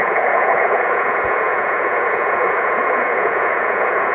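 Realistic HTX-100 10-meter transceiver on SSB receive, its speaker giving a steady, even hiss of band noise on a channel with no station coming through.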